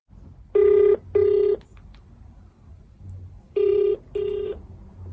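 Telephone ringback tone of an outgoing call: two double rings, each two short buzzing pulses, about three seconds apart. Just before them, a steady high beep cuts off.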